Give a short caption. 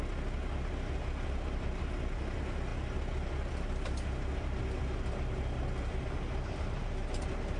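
Semi-truck engine and road noise heard from inside the cab while driving.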